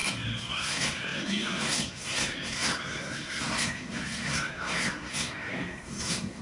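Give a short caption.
Fingers and a plastic wide-tooth comb rubbing through dry, coily natural hair.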